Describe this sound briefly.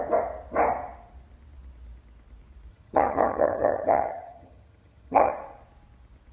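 Pug barking in quick volleys of two to five short barks.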